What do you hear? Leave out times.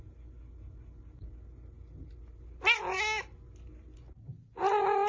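Cats meowing: a string of drawn-out, pitch-bending meows from an adult cat.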